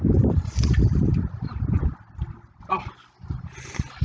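Wind buffeting a handheld microphone: an irregular low rumble, heaviest in the first two seconds, then fainter and patchier.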